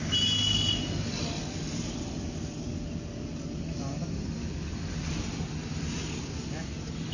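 Car driving on a town road, heard from inside the cabin: steady engine and tyre rumble, with two short high-pitched beeps, one about half a second in and one near the end.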